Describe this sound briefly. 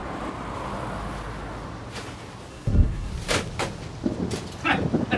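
Rain falling, with thunder, fading in from silence.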